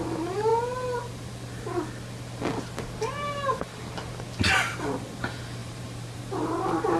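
Female cat in heat yowling: a long drawn-out call near the start, a shorter one a few seconds later and a rougher one near the end. A single sharp tap comes between the second and third calls.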